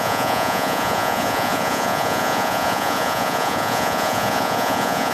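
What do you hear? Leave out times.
Handheld gas torch burning with a steady hiss, its flame held on a .50 BMG bullet's tracer element to light it.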